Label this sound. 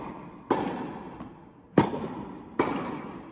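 tennis ball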